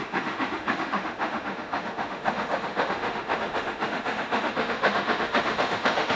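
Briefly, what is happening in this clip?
Steam locomotive working a passenger train.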